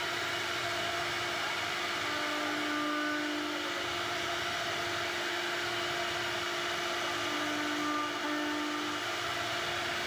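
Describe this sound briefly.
CNC router spindle running as its bit carves a relief pattern into a wooden board: a steady high motor whine over cutting noise.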